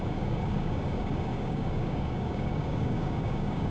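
Steady low rumble and hiss, even throughout, with no distinct events.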